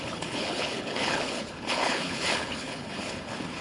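Paper napkin rustling and crinkling as it is unfolded and then rubbed across the mouth, in several soft swells.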